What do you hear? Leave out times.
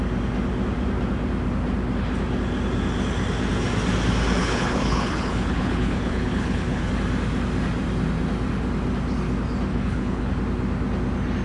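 Cabin sound of a Mitsubishi Fuso Aerostar city bus standing with its diesel engine idling: a steady low hum.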